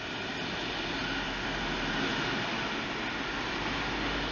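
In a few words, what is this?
train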